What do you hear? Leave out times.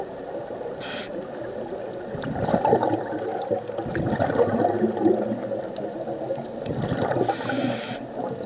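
Scuba diver breathing through a regulator underwater.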